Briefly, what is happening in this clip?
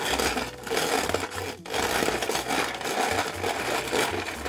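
Hand-cranked ice shaver grinding ice into shaved ice: a continuous rasping, scraping crunch as the blade shaves the block.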